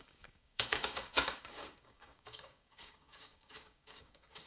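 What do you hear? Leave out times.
A plastic embroidery hoop being unclipped and the project pushed out of it, with stiff stabiliser and vinyl crackling.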